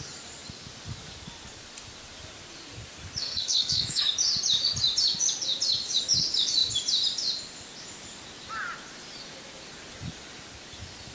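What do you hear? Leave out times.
Outdoor ambience with birds calling.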